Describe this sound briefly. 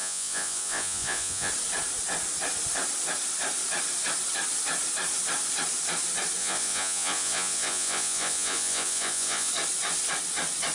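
Ex-GWR '5700' Class 0-6-0 pannier tank No. 7714 steaming toward and drawing alongside, its exhaust beats in an even rhythm getting louder as it nears.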